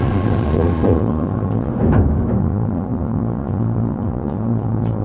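Inside an electric commuter train car: a steady low hum, with a hiss that cuts off about half a second in and a thud a second later, fitting the car's sliding doors closing.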